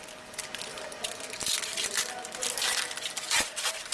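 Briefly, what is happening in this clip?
A trading-card pack's foil wrapper being torn open and crinkled.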